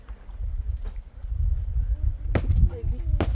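Two sharp knocks on stone, about a second apart near the end, from work on a dry-stone wall being built, with voices talking around them.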